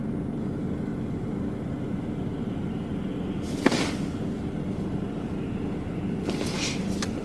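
Steady low hum inside a car's cabin from the idling engine of a car stopped in line, with a single sharp click about three and a half seconds in.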